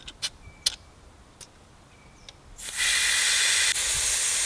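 Air hissing steadily out of a Pajero's tyre valve through a dial tyre gauge pressed on it, letting the tyre down from 35 toward 30 PSI for off-road driving. The hiss starts about three seconds in, after a quiet stretch with a few small clicks.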